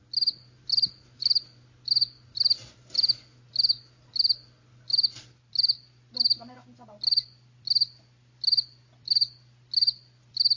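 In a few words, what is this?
cricket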